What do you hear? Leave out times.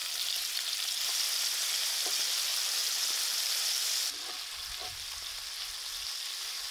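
Lard and diced smoked bacon sizzling as they fry in a large pan, stirred with a wooden spoon that clicks and knocks against the pan now and then.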